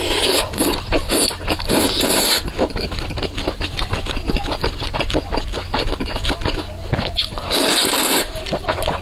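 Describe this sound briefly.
Close-miked eating of noodle soup: steady chewing and wet mouth clicks, broken by several loud slurps.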